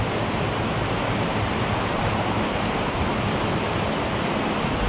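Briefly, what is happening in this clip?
River water rushing steadily, an even wash of noise with no letup.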